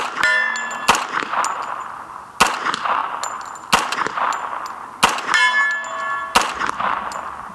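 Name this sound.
carbine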